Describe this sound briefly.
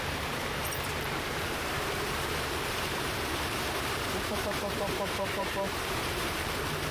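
Steady rush of running water, an even hiss that holds at one level throughout.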